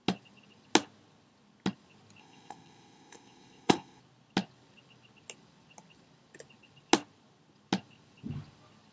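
Computer mouse clicking: a dozen or so sharp clicks at irregular intervals, about seven of them louder, the sound of stamping clone-stamp strokes in Photoshop. A brief low sound comes near the end.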